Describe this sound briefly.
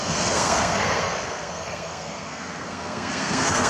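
Two vehicles passing close by, one after the other.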